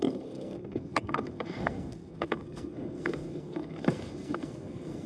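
Clicks, knocks and rustles of a landing net and a freshly caught fluke being handled aboard a kayak, over a steady low hum.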